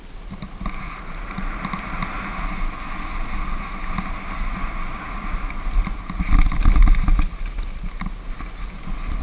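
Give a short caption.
Specialized Stumpjumper FSR mountain bike rolling fast down a gravel forest trail: a steady rush of tyre noise over loose stones and wind on the camera.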